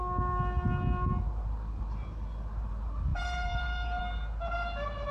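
Bugle sounding a salute as the national flag is lowered: a long held note, a pause of about two seconds, then a higher note followed by a few shorter ones, over a low rumble with occasional thumps.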